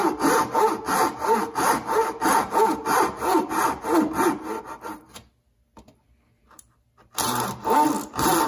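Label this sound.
hand saw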